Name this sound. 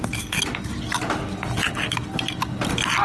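mortar and pestle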